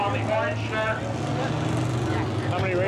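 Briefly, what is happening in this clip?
Several dirt-track sport modified race car engines running at low revs in a slow-moving pack, a steady low hum, with spectators talking close by.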